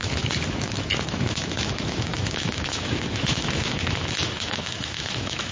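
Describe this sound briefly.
Small fire of dry grass and leaves crackling, with many irregular sharp pops over a low rustle.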